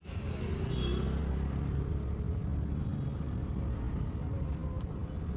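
Steady low rumble of motor-vehicle engines in nearby street traffic, cutting in after a split-second dropout at the start.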